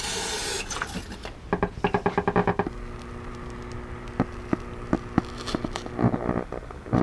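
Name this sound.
spray bottle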